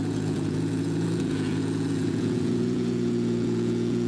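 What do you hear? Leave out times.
Race car engine idling steadily.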